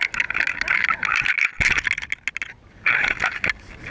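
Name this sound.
underwater camera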